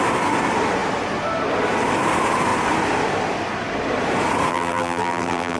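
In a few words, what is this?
rowing machine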